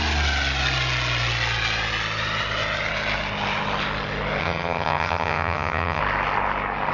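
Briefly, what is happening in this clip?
Curtiss P-40 Kittyhawk's V12 piston engine and propeller passing by in display flight.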